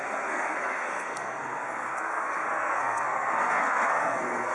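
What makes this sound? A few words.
passing car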